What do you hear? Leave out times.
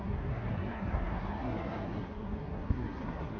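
Steady rain falling on an umbrella overhead, mixed with the hiss of traffic on the wet road.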